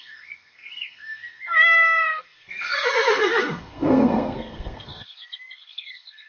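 Animal calls: a short, held pitched call about one and a half seconds in, then a longer, harsher call that falls in pitch.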